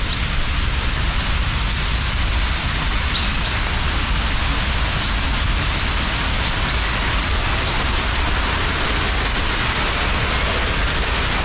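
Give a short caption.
Small birds chirping in park trees.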